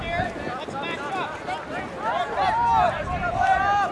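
Several distant voices shouting and calling over one another, loudest in the second half, with a low rumble of wind on the microphone.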